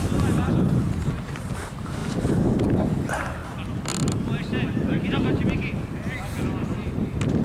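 Wind buffeting the camera microphone in a steady low rumble, with faint shouts from players on the pitch coming and going.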